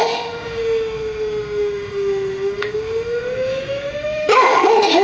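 Severe-weather warning siren sounding during its test: one long, smooth wail that dips slightly and then rises over about four seconds. A dog barks at the very start.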